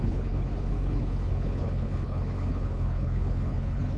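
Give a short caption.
Volvo single-drum road roller's diesel engine running steadily.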